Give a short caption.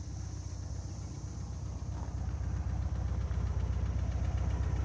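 1970 Volkswagen Beetle's air-cooled flat-four engine idling steadily.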